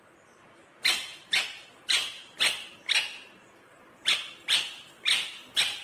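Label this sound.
parakeet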